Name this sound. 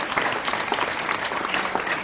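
applause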